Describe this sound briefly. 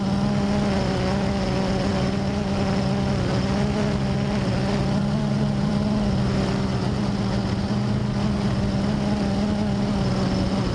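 Blade 350 QX quadcopter's electric motors and propellers hovering and flying with a steady, multi-toned hum, recorded by a GoPro mounted on the airframe. The higher tones waver slightly as the motors adjust speed.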